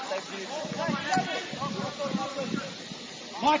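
Players' voices shouting and calling to each other across an open football pitch, faint and distant. A sharp knock comes near the end, followed by a louder shout.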